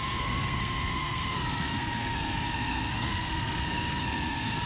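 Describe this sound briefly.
FPV racing quadcopter's motors and propellers whining at a high, nearly steady pitch that wavers slightly as the throttle changes, over a rushing of wind and prop wash, heard from the camera on board the drone.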